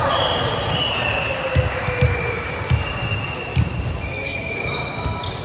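A volleyball thumping about four times, unevenly, on a hardwood sports-hall floor, with short sneaker squeaks on the court and the players' chatter echoing in the large hall.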